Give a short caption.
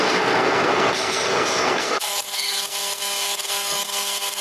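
Come-along hoist being cranked with its lever, the ratchet making a dense, rasping clatter as it hoists a heavy disc harrow.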